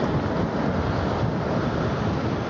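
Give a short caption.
Steady rush of wind on the microphone with road and tyre noise from the Nanrobot N6 72V electric scooter riding at about 30 mph, with faint whines that slide slowly in pitch.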